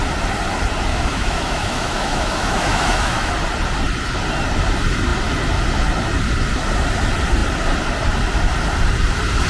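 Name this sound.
sea waves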